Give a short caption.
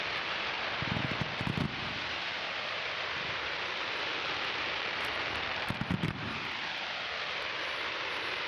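Large fireworks display.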